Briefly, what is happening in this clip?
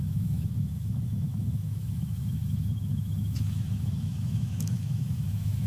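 A light aircraft's piston engine and propeller running with a steady low rumble, without revving.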